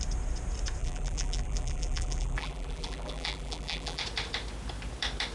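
Light clicks and taps of a fine-nib permanent marker being dabbed into the mounting holes of a DRO scale against the lathe's steel top slide. A faint fast ticking comes first, and sharper, irregular clicks follow from about halfway through.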